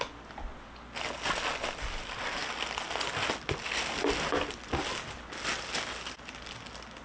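Clear plastic packaging bags crinkling and rustling as they are handled, with two sharp crackles about four seconds in, then only faint rustles near the end.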